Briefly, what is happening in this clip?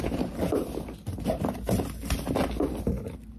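Paper seed packets being handled and sorted by hand: light rustling with a few irregular sharp taps and clicks.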